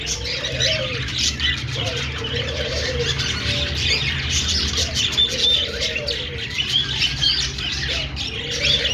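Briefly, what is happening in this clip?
A flock of budgerigars chattering and warbling together without pause, a dense mass of overlapping high chirps and squawks.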